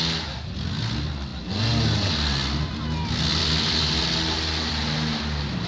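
Demolition derby compact-car engines running and revving, the pitch rising and falling. The sound dips briefly about half a second in, then the revving picks up again.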